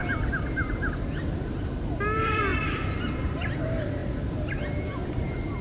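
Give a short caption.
Several wetland birds calling.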